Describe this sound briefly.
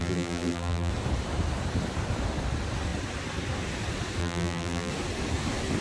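Rough sea surf breaking steadily on the beach during a storm swell at high tide, with wind rumbling on the microphone.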